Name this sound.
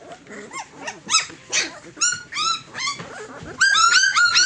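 puppies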